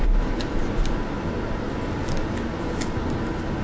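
Trading cards being handled on a table: faint handling noise with a few scattered light clicks, about six in all.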